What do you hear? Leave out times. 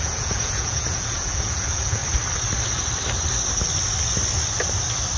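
A steady high-pitched trilling chorus of insects, with a faint low rumble underneath and a few light clicks.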